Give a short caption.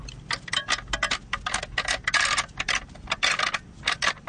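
A nylon zip tie being threaded around an exhaust pipe and ratcheted tight.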